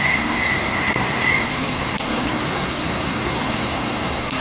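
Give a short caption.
Frogs croaking over a steady faint hiss of insects.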